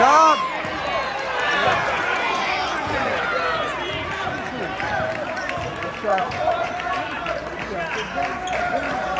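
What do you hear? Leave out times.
Live high school basketball play in a school gymnasium: the ball being dribbled on the hardwood floor and sneakers squeaking.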